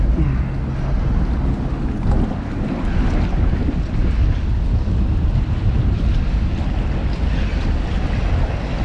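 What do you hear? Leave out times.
Wind buffeting the microphone, with choppy tidal water slapping against the kayak hull. It is a steady, low rumbling rush with no clear rhythm.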